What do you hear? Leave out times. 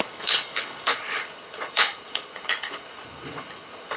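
Flimsy plastic height-adjustment foot on the underside of a Unicomp UltraClassic (Model M-style) keyboard being handled and worked off the case: a scattered string of sharp plastic clicks and taps.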